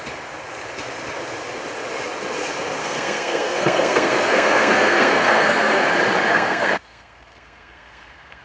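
ČKD Tatra T6A2 tram approaching and passing close by, its wheels rolling on the rails and growing steadily louder, with a thin steady high whine over the rolling noise. A single clack about three and a half seconds in. The sound cuts off suddenly about six and a half seconds in, leaving a much quieter background.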